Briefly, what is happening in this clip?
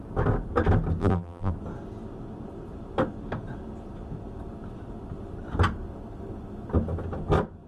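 Metal clunks and knocks from a Tormach mill's worn Y-axis ball screw and ball nut being handled and shifted by hand.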